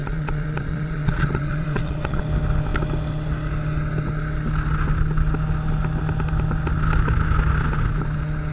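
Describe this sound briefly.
Mercury Racing 400R supercharged inline-six outboard running at high speed, a steady engine drone under rushing water and wind buffeting the microphone.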